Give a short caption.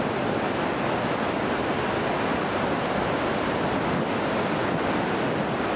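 Waterfalls and whitewater rushing as one steady, even noise.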